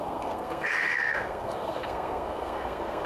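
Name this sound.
bird call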